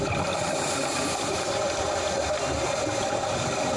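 A steady rushing noise with faint humming tones under it, holding level throughout.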